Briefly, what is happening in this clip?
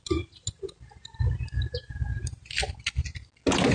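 Kymco Super 8 scooter engine starting up on fresh oil and settling into a low, fast-ticking idle.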